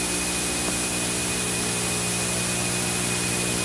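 Steady low electrical hum with hiss and a faint thin high tone. It is the background noise of the soundtrack, with no zipper or handling sound to be heard.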